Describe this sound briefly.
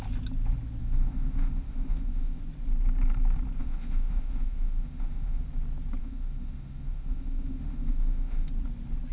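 Car driving on a dirt track, heard from inside the cabin: a steady engine drone under the rumble of tyres on the unsealed road.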